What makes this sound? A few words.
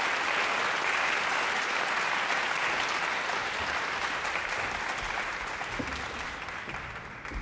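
applause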